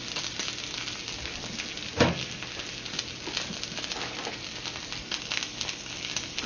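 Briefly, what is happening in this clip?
Smoked bacon and potato wedges sizzling in fat in a small cast-iron skillet, a steady hiss with many small crackles.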